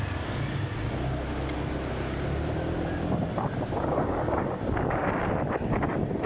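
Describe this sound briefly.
A motorbike riding through city traffic, heard from the rider's camera: a steady low engine drone mixed with road and traffic noise.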